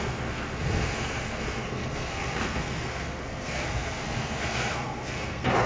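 Commercial rack-conveyor dishwasher running with a steady rumble and spray noise, with a brief louder noise near the end.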